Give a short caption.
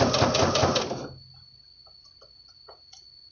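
Domestic electric sewing machine stitching a straight seam.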